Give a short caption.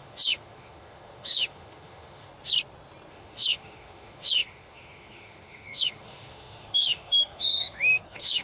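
Sparrow chirping.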